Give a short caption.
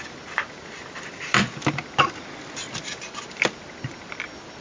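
Scattered sharp plastic clicks, taps and rubbing as the two halves of a Black & Decker 2.4 V cordless screwdriver's housing are handled and pressed together over its battery pack and motor. The clicks come in clusters.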